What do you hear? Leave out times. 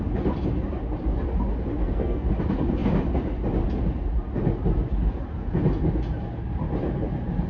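JR East E231-0 series electric commuter train running at speed, heard from inside the passenger car: wheels and running gear on the rails.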